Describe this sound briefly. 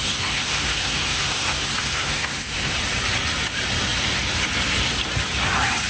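Food sizzling on a hot flat-top iron griddle, with scattered clicks and scrapes of metal utensils on the plate.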